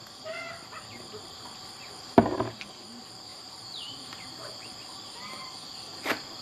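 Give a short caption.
Insects, crickets among them, trilling and pulsing steadily in a high-pitched chorus, with a few sharp knocks.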